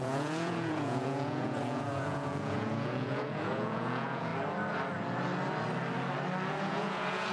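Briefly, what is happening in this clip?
A pack of 1660 Modified stock cars racing, several engines running hard at once and revving up and down in pitch as the cars lift and accelerate through the corners.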